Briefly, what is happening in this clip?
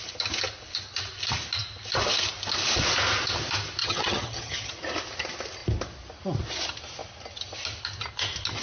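Irregular metal clicks, clinks and scrapes of a wrench and the oil filter cover being worked loose and unscrewed under a tractor.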